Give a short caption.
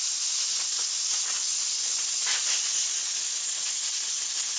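A rag wiping over an AR-15 rifle, a scratchy rubbing.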